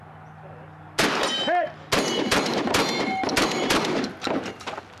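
A fast string of shotgun shots, several in about three seconds, starting about a second in, with steel targets ringing when hit.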